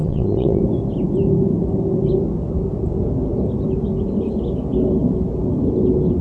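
Jet airliner passing high overhead: a steady distant low rumble with a faint steady hum. Small birds chirp briefly throughout.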